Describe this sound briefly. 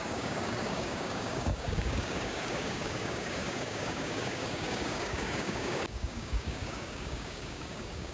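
Steady rush of falling water from a hot-spring waterfall, with low buffeting thumps on the microphone.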